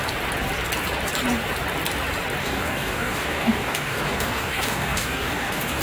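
Steady rain on a sheet-metal gazebo roof: an even hiss with a few faint drop ticks scattered through it.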